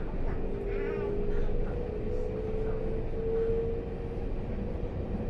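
EMU800 electric multiple unit running, heard from inside the passenger car: a steady rumble of wheels on rail. A steady whine joins it about half a second in and fades out near the end.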